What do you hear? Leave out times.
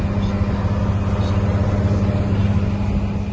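A loaded truck's diesel engine running steadily at highway speed, heard inside the cab with road and wind noise, a deep even drone.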